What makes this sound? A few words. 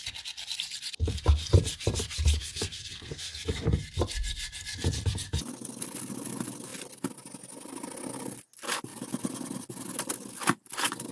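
paint scraper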